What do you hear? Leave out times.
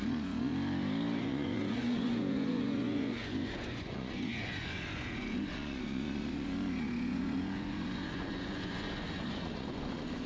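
Enduro dirt bike engine running under way, its pitch rising and falling again and again as the throttle is opened and closed.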